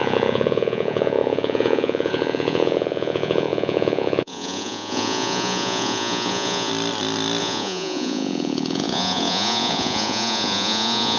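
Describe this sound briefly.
Mini chainsaw cutting mango wood.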